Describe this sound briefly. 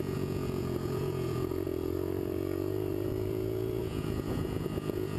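Dual-sport motorcycle engine running under way on a dirt track, heard from the rider's own bike, its revs climbing and dropping back several times.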